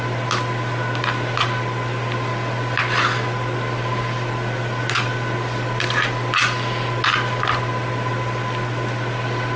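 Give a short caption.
Kitchen knife cutting raw pork tenderloin into chunks on a flexible plastic cutting board.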